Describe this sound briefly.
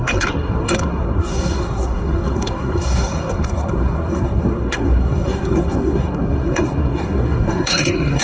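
Scattered metallic clicks and clinks from hand tools and the belt tensioner as a serpentine belt is worked onto a diesel truck engine's pulleys, over a steady low drone with a faint steady tone.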